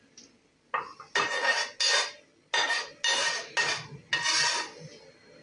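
A spatula scraping leftover melted butter out of a non-stick frying pan in a series of about seven short strokes.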